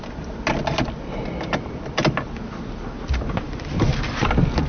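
Sharp clicks and light clatter of a screwdriver and hands working at the screws of the plastic steering-column cover: a cluster about half a second in, a louder click near the middle, and several more near the end.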